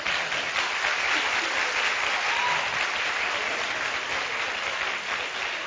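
Studio audience applauding, coming in at once and thinning out near the end.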